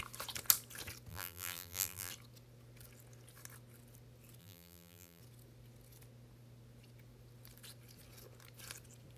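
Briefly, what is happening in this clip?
Clear slime being squeezed and folded by hand, giving sticky crackling clicks and pops. The clicking comes in clusters.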